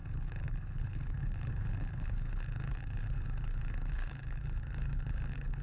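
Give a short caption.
Off-road motorcycle engine running steadily as the bike is ridden along a rough gravel track, with a constant low rumble.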